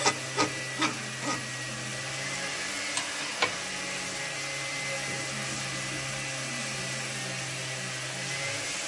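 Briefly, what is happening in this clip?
A small electric motor running steadily with a whir and hum.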